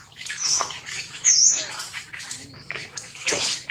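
Birds chirping: short high calls repeated several times, over a scatter of soft clicks and rustles.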